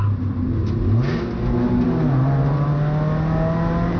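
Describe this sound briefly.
Mazda MX-5 race car's four-cylinder engine at full racing effort.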